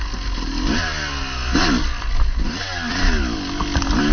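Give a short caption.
Dirt bike engine revving up and down over and over as it is ridden.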